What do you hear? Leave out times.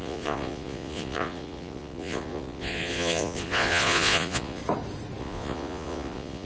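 Knife chopping vegetables on a bamboo cutting board: scattered knocks over a steady low hum.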